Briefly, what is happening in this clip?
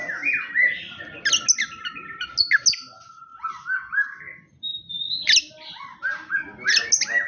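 White-rumped shama singing: a varied run of clear whistles, a few held notes and quick sweeping phrases.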